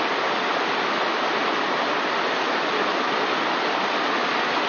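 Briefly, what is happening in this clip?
Violent hailstorm: hail pelting the pavement and rooftops in a dense, steady hiss that never lets up.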